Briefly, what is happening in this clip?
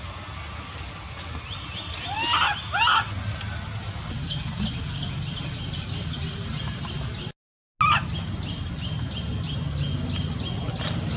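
Baby macaque crying.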